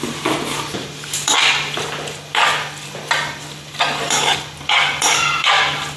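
A utensil scraping and knocking in a nonstick frying pan as diced raw chicken is stirred in oil, in short strokes about twice a second. A steady low hum runs behind.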